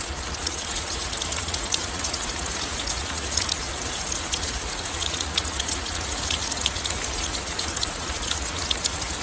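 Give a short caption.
Thin streams of water trickling down a mossy rock face, a steady splashing with many small drips and patters, over a steady low rumble.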